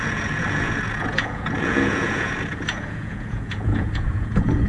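Sheet winch on a racing sailboat being ground by hand, its ratchet giving scattered sharp clicks over a steady rush of wind and water.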